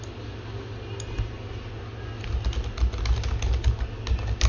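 Typing on a computer keyboard: a few scattered key clicks, then a quick run of keystrokes from about halfway in until just before the end.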